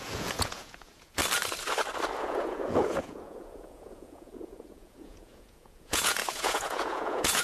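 Three sharp shotgun reports, about one, six and seven seconds in, with crunching snow and rustling between them.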